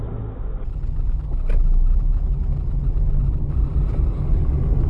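Steady low rumble of a car driving, engine and tyre noise heard from inside the cabin. The sound changes abruptly about a second in, and there is one brief click shortly after.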